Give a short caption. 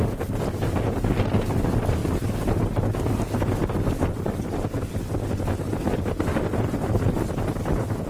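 Steady wind noise buffeting the microphone over water rushing along the hull of a Catalina 320 sailing yacht under sail.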